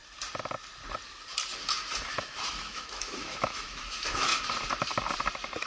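Boots knocking and scuffing across a hollow wooden floor inside a metal-walled building, an irregular run of footsteps with a few quick rattling clusters of clicks.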